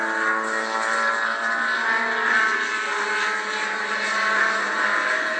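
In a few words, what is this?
race car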